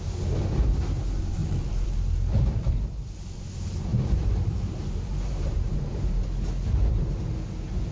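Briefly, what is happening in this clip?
Aluminium catamaran running fast through a rough sea, heard from inside the cabin: a heavy low rumble of hull, water and wind.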